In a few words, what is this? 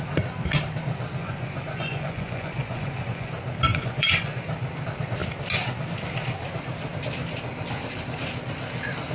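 dishes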